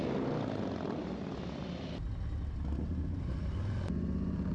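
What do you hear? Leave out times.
Harley-Davidson Milwaukee-Eight V-twin bagger engines at full throttle on a drag-strip run. The revs climb and fall back again and again as the rider shifts up through the gears, and the sound jumps abruptly several times.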